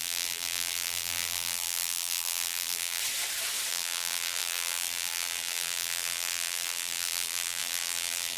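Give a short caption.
Pork cutlets frying in hot oil in a pan: a steady, dense sizzle.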